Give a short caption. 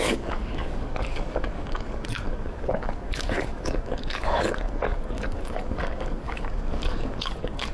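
Close-miked eating of sticky, sauce-glazed braised beef tendon: a steady run of short, wet chewing and mouth clicks. About half a dozen louder, longer bites are spread unevenly through it.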